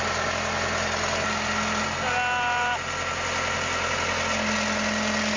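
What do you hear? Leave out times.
Front-end loader's engine running at a steady idle, with a higher tone that comes and goes, while the loader hoists a truck engine and transmission.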